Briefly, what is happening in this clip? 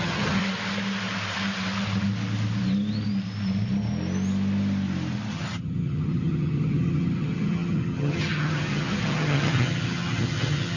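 Nissan Frontier pickup engine revving up and falling back again and again as the truck drives through deep muddy puddles, with water splashing and sloshing against the body and tyres.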